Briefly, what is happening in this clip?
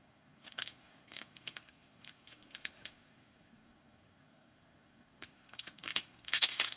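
A foil trading-card booster pack wrapper crinkling in the hands in two spells of sharp crackles.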